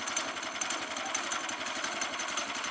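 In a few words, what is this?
sawmill engine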